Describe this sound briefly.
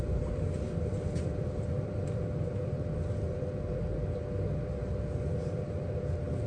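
Steady low rumble with a constant mid-pitched hum from a stationary BYD K8 battery-electric bus and the street traffic around it.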